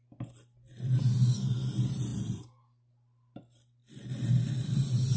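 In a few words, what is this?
knife sharpening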